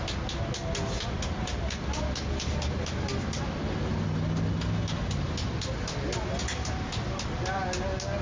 Colonia Centro, Cuauhtémoc, Mexico City, Federal District, Mexico - tortillas y cuernos
Tráfico intenso en la rotatória del Paseo de la Reforma, mientras cerca tostavan tortillas calientitas!